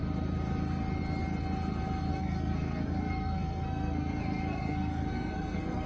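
Helicopter cabin noise in flight: engine and rotor running steadily, a constant whine of several steady tones over a heavy low rumble.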